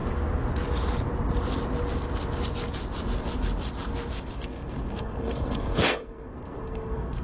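Sandpaper rubbed back and forth on a compressor's copper tube in quick scratchy strokes, cleaning the copper bright before brazing. The rubbing stops about five and a half seconds in with a single knock.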